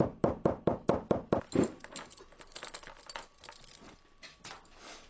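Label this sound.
leather machine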